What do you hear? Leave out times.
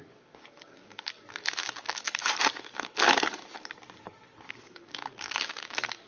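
Foil wrappers of Panini Hoops basketball card packs being torn open and crinkled by hand.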